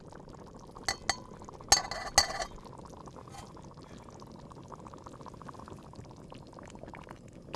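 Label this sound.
cooking pot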